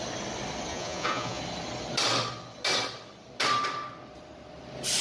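Three sharp metallic clanks, each with a short ring, spaced well under a second apart, over a steady low background noise. A louder rushing noise follows near the end.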